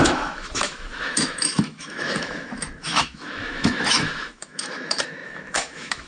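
Metal hand tools clinking and clattering as someone rummages through a soft-sided tool bag: scattered sharp clicks and knocks, a few louder than the rest, with rustling between them.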